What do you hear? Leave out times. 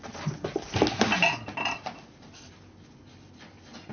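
A cat at play, knocking things about on a wooden floor.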